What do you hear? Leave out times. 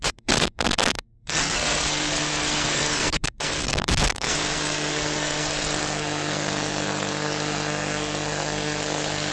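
Loud, even hiss of static from an analog FPV video receiver's audio channel.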